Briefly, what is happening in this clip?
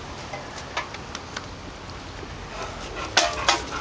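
An American bulldog and a Staffordshire terrier play-fighting, their scuffling on gravel and dry ground making a run of crackles and scrapes along with dog sounds.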